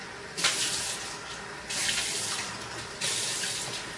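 Kitchen tap water running in three short spurts, each starting suddenly and lasting under a second.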